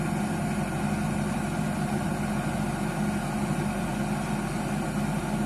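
Fieldking crawler combine harvester running steadily at a constant pitch, its engine and unloading auger turning as threshed paddy grain pours from the spout.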